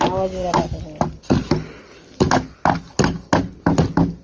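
A series of sharp knocks or chopping strikes, coming faster and more evenly in the second half at about four a second, after a brief voice at the start.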